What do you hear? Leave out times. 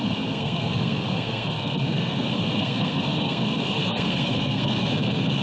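Steady rain and wind buffeting an outdoor nest-camera microphone.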